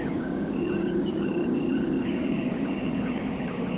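Rural outdoor ambience: a regular series of short high chirps, about three a second, with lower curving chirps among them, over a low steady rumble.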